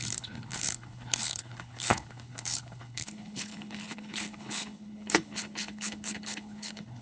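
Hand ratchet clicking in bursts as the screws holding an under-car cover are tightened, with a few sharp knocks among the clicks.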